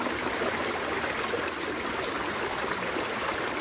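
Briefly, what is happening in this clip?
Fast-flowing stream running with a steady, even rush of water.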